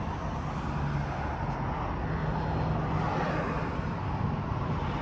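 Steady hum of road traffic, swelling a little midway as a vehicle passes.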